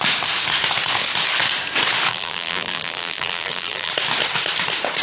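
Paintball markers firing: many sharp pops in quick, irregular succession, several a second, some close and some farther off.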